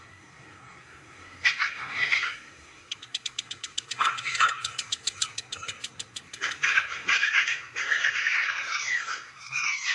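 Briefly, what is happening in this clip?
Siberian husky puppies yipping, barking and whining in a long run of short, high calls.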